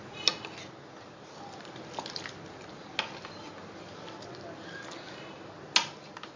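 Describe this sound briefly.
A spatula stirs chicken, potatoes and masala gravy in a large metal pot, with scattered sharp knocks and scrapes of the spatula against the pot.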